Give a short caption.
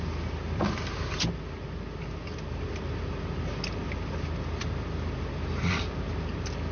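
Steady low hum inside a running car, broken by a few short clicks and smacks of a sandwich being handled and eaten.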